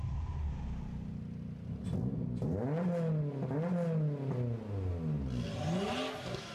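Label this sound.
car engine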